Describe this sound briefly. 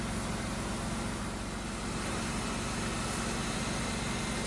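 Fire engines running at the scene, a steady low engine drone with a humming tone.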